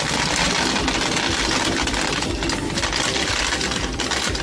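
Gumballs pouring from a plastic bag into a gumball vending machine's canister: a dense, rapid clatter of hard candy balls dropping onto the gumballs already inside.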